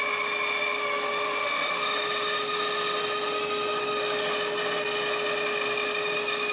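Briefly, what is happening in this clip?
Bandsaw running and cutting through a hard black poison wood (chechen) guitar neck blank.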